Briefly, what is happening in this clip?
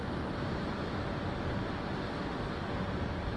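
Model airplane's motor and propeller heard from the onboard camera, a steady whine over a constant rush of wind.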